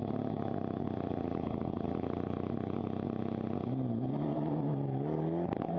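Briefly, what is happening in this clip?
Rally car engines revving hard through the gears: the engine note climbs in repeated rising sweeps, each cut short by a gear change and starting again lower.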